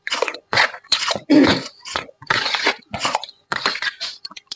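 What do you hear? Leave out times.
Close eating sounds.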